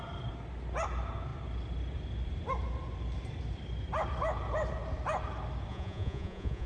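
A dog barking repeatedly: about eight short barks, several coming in a quick run about four seconds in.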